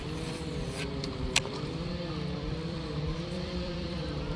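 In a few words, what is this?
machine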